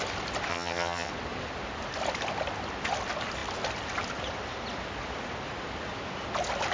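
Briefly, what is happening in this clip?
Formosan whistling thrush bathing in a shallow stream: repeated bursts of splashing over the steady trickle of running water.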